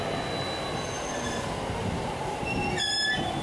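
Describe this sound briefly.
Chuo-Sobu Line local electric train braking to a stop at a station platform.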